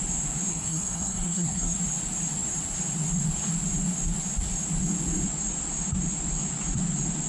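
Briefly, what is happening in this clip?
Insects trilling in a steady, high-pitched chorus that never breaks. A few faint clicks and rustles come through.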